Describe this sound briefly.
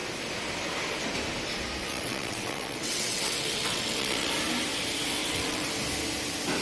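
Four-side sealing packaging machine running steadily: a continuous mechanical rumble with a faint hum.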